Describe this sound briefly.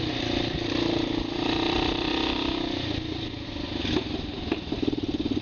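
Motorcycle engine running steadily under way, heard from on the bike with wind and road noise; the engine note drops away briefly a few times and picks up again.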